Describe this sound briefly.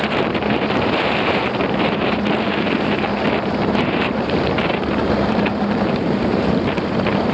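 Wind rushing over the microphone of a camera on a moving motorcycle, over the steady hum of its engine.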